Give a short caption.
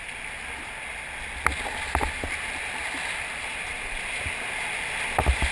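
Rushing whitewater of a river rapid.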